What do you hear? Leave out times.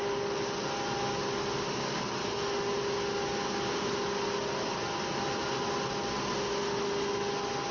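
CNC milling machine cutting a pocket with an end mill under flood coolant on a traditional 2.5D racetrack toolpath: a steady cutting tone over a hiss of spraying coolant.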